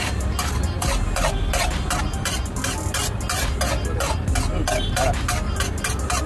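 Flat steel spatula clattering and scraping against a large flat griddle (tawa) while stirring pav bhaji, in quick irregular strokes of about four a second. A steady low hum runs underneath.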